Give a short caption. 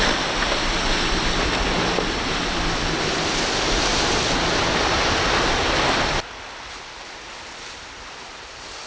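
Heavy wind buffeting the microphone over breaking waves and churning surf in rough seas.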